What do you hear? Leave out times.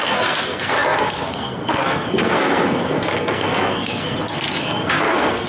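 Someone working a wooden door and its lock: repeated rattling, scraping and knocks as it is unlocked and opened.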